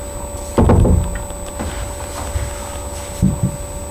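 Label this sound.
thump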